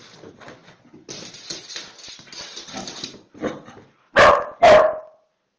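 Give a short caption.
Excited dog scuffling and making noisy sounds as it darts about.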